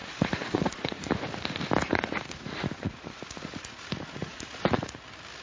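Steady hiss with irregular crackling and sharp clicks, the surface noise of an old home-movie sound recording, with a few stronger knocks about two and five seconds in.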